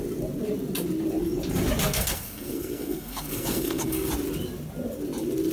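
Domestic pigeons cooing, a continuous low warbling coo with brief lulls, and a few sharp clicks scattered through it.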